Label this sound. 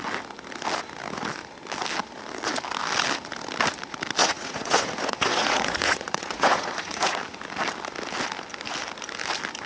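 footsteps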